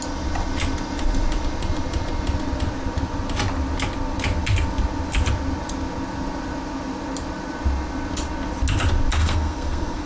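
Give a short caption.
Computer keyboard keystrokes: irregular clusters of sharp clicks as shortcut keys are pressed, with pauses between groups.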